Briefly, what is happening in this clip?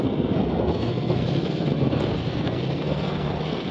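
Mud-covered Chevy pickup's engine revving as it drives through deep mud, its tyres churning mud.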